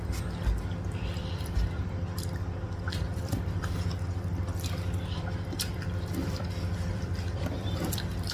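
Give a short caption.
Close-up eating sounds: chewing and wet mouth clicks, with fingers squishing rice and flat rice noodles on a metal tray. A steady low hum runs underneath.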